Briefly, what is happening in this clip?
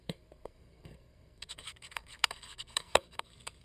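Handling noise from hands fiddling with a GoPro on a suction-cup mount atop a helmet.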